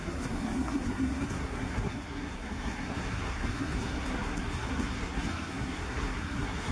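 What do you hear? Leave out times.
Passenger train rolling past behind a steam tank locomotive, a Prussian T 13: a steady rumble of coach wheels on the rails with scattered light clicks.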